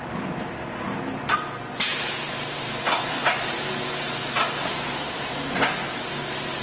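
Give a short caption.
2000 Agma VMC-84 vertical machining center running its test program: a steady motor hum with about a dozen sharp mechanical clunks from the side-mount tool changer and moving axes.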